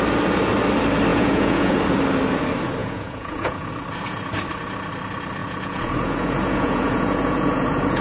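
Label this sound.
backhoe loader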